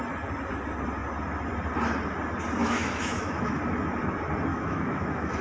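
Passenger coaches of an express train rolling slowly past on departure, with a steady rumble and a few clacks from the wheels, two close together about halfway through.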